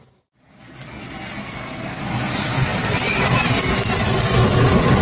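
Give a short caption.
Food sizzling in hot frying pans, with a few light scrapes of a stirring utensil.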